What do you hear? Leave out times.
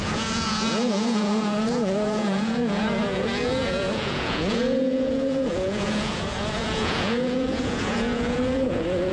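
Dirt bike engine heard up close from on the bike, revving up and down again and again as the throttle is worked through corners and jumps.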